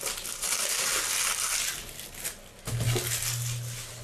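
Plastic packaging crinkling and crackling as it is handled, loudest about a second in, with a low steady hum coming in near the end.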